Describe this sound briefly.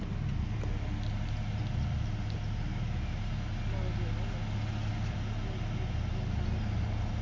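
White cargo van's engine running with a steady low hum as it tows a loaded utility trailer away down the street.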